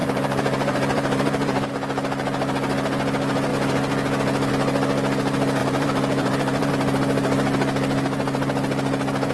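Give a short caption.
Robinson R44 helicopter running steadily at close range: the Lycoming six-cylinder piston engine and two-blade main rotor make an even, unchanging drone as it hovers low and settles onto its skids.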